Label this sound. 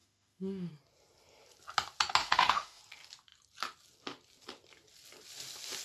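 chalk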